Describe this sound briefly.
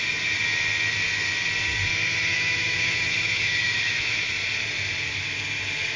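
Polaris Indy snowmobile's two-stroke engine running steadily under way over a constant hiss, its pitch rising and easing off a few times with the throttle.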